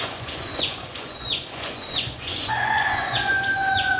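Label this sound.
rooster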